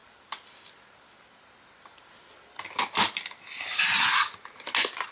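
Fiskars rotary paper trimmer cutting a sheet of kraft card: a few sharp clicks as the paper and cutting rail are handled, then one short swish of the blade running along the cut about three and a half seconds in, and a single click after it.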